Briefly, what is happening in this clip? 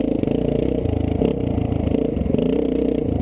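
Dirt bike engine running as it rides a dirt trail, its pitch rising and falling with the throttle, heard from a camera mounted on the bike itself.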